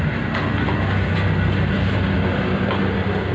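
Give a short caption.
Electric hair clippers buzzing steadily as they cut short hair, with a few light clicks.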